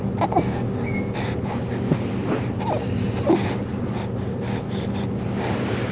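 A baby breathing, with a few short, soft vocal sounds, the loudest about three seconds in, over a steady low hum.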